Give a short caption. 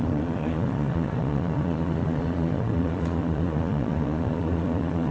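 Turboprop airliner's engine and propeller droning steadily, heard from inside the cabin.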